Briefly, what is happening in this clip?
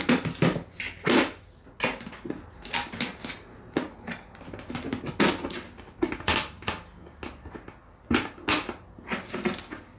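Plastic packaging crinkling and tearing as a boxed plastic portable washing machine is unpacked, with many knocks and clatters of its plastic parts being handled.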